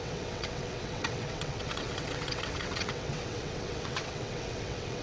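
Typing on a computer keyboard: a scatter of short, irregular key clicks while entering numbers into a spreadsheet.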